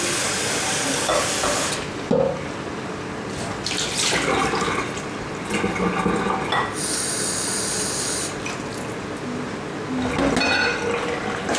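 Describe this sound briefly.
Water pouring from a bowl through a metal mesh strainer of soaked split mung beans into a stainless steel sink, draining the beans. Sharp knocks and clatter of the bowl and strainer against the sink break in.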